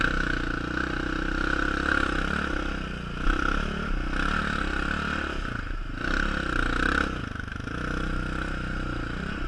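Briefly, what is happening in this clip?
Sport quad (ATV) engine running under the rider, revs rising and falling again and again as it rides a rough dirt trail, with some rattling from the machine.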